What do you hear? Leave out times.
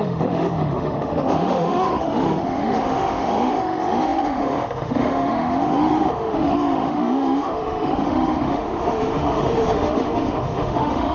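Enduro motorcycle engine heard close from the bike itself, revving up and down again and again as the rider accelerates and backs off on a dirt trail.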